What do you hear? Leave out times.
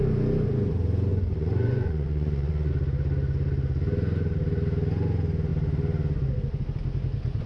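Polaris RZR side-by-side's parallel-twin engine running under way, heard from the cab. Its pitch rises and falls several times as the throttle is eased on and off.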